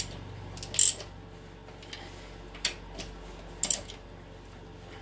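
Hand socket ratchet clicking in several short bursts as wheel lug nuts are snugged down, the loudest burst about a second in, over a steady low hum.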